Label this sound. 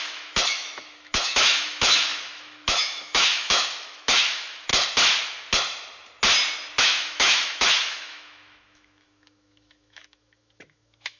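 carbine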